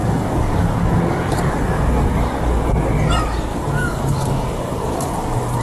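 Gulls calling overhead: a few short cries, the clearest a little past two and a half seconds in, over a low steady outdoor rumble. A single sharp knock just before the first cries.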